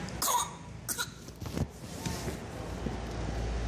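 A baby's short coughs: one loud burst about half a second in, then a few smaller ones. A steady low hum runs underneath, and a low rumble comes in near the end.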